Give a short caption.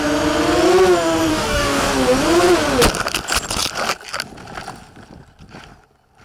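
Mini quadcopter's brushless motors and propellers whining.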